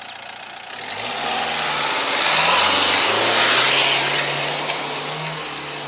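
Renault Duster AWD's 1.5 dCi diesel engine revving hard as the SUV climbs a loose sandy slope, its wheels spinning and throwing sand. The engine note rises about a second in, is loudest as it passes close by, then holds steady as it pulls away up the hill.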